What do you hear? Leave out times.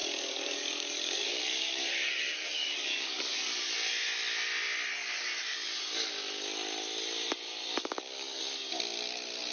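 Small single-cylinder four-stroke Honda XR80 dirt bike engines revving, the pitch rising and falling over and over as the bikes accelerate and shift.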